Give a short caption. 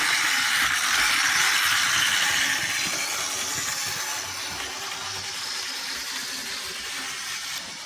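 Mainline Railways OO-gauge GWR 2301 Class Dean Goods 0-6-0 model locomotive running along the track: its small electric motor and wheels make a steady whirring rattle that swells and fades several times as it passes close by. The owner calls it a bit of a rough runner, as expected of an older model.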